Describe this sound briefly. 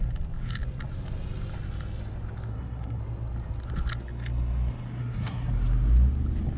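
Car driving on a road, heard from inside the cabin.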